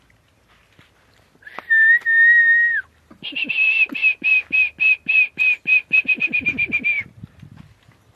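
A person whistling: one long steady note that drops in pitch as it ends, then a quick run of short repeated whistled notes, about five a second and speeding up before they stop.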